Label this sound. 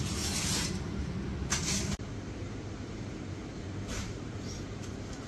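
vehicle engine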